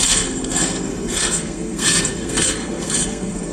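A basting brush stroked over the stainless steel wire mesh of a fish grilling basket, oiling it, making a string of short scrapes and light metallic clinks, roughly two a second.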